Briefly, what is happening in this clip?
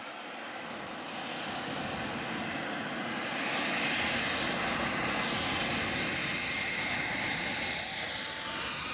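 Boeing 757 jetliner on final approach with gear down, its jet engines growing steadily louder as it closes in and passes low overhead.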